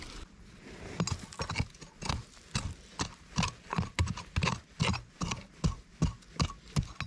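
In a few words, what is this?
mattock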